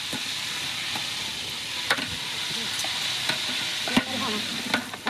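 Food frying with a steady sizzle, with a few sharp knocks of a utensil or pan about two and four seconds in.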